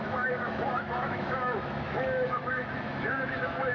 500cc motorcycle race ... part two ... Starkeys ... Donington Park ... the race and all associated background noise ... Sony ECM 959 one point stereo mic to Sony Minidisk ...